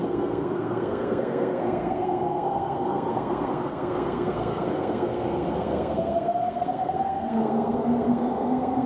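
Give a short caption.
Keio 5000 series electric train pulling out of an underground station, its motors whining in tones that rise in pitch as it accelerates, over the steady running noise of wheels on rail.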